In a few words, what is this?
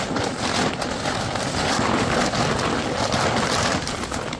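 rustling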